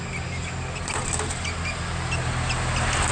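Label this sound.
bulbul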